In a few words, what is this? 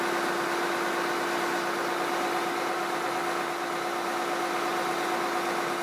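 drilling rig engine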